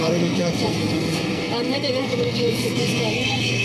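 People talking, with a steady high whine coming in under the voices about three seconds in.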